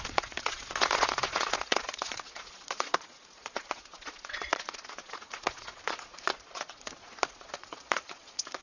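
Wood campfire crackling, with irregular sharp pops all through. Louder close rustling of a jacket and footsteps sound over it for the first second or so.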